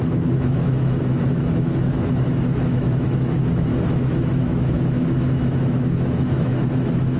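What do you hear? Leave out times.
ATR 42-600's turboprop engines and propellers running steadily on the ground, heard inside the cabin as a steady low drone with a strong hum.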